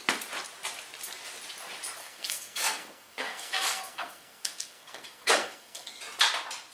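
Irregular knocks and clinks of hand tools and metal parts being handled during mower repair work, about half a dozen sharp hits with the loudest about five seconds in.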